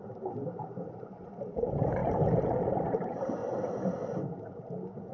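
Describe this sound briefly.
Underwater camera audio of a scuba diver breathing through a regulator.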